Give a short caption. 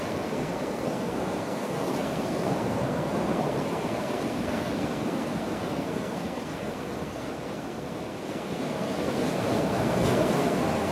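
Atlantic surf breaking and churning over rocky granite ledges, a continuous wash of white water.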